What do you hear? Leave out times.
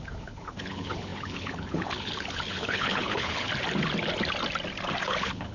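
Cedar strip canoe being paddled on calm water: soft paddle strokes with scattered small drips and light knocks.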